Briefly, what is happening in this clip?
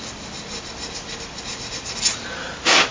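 Folded 400-grit sandpaper rubbed back and forth in a freshly cut notch in an aluminium AR-15 lower receiver, smoothing out the Dremel cut.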